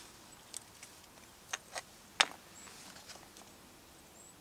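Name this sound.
firewood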